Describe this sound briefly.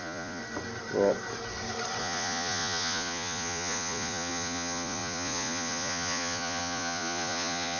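Brushed electric RC motor, run from a Traxxas XL-5 controller, driving a custom steel 8x8 truck's transmission and driveline on a bench test: a steady mechanical whir of gears and shafts with a constant high whine.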